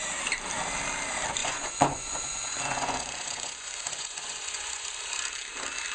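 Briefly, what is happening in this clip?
Cordless drill running steadily with a 3/8-inch bit, boring a hole down into the bottom track of a sliding patio door.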